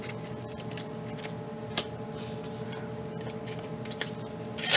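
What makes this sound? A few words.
card pack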